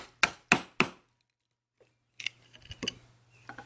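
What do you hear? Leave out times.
A wood chisel struck again and again, chopping a hexagonal recess into a wooden bench board for a large hex nut.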